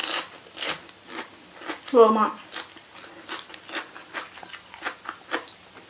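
Crunching and chewing of a crisp raw green vegetable in the mouth, a run of short sharp crunches spread over the few seconds.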